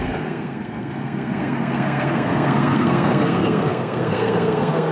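Moskvich 411 four-wheel-drive car driving past on asphalt: engine and tyre noise swell and then ease off, with a steady low engine hum in the last second or so.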